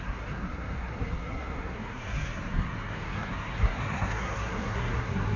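Street traffic noise: a steady background of road noise, with a car engine rising in pitch near the end.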